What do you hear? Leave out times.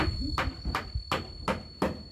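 Hammer driving a nail.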